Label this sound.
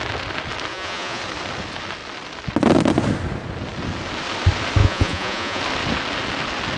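fireworks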